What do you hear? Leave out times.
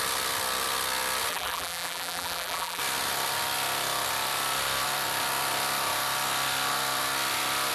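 Ryobi HP brushless impact driver hammering steadily as it drives a lag screw into wood.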